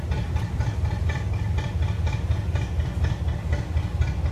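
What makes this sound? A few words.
diesel engine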